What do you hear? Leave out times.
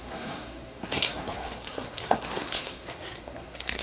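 Plastic snack wrappers crinkling and rustling as they are handled and pulled from a cardboard box, with scattered small clicks.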